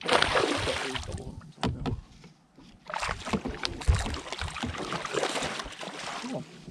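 Hooked smallmouth bass splashing at the surface beside a boat as it is played to the net, in two bouts, the second starting about two and a half seconds in and lasting longer.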